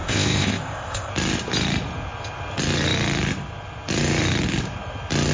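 Jackhammer running in five short bursts of about half a second to a second each, with brief pauses between them.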